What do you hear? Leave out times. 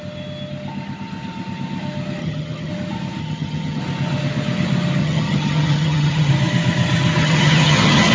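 A level crossing's warning signal sounds two alternating tones, while a locomotive-hauled passenger train approaches.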